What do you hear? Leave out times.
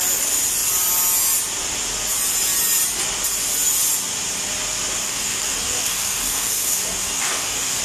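Steady workshop background noise.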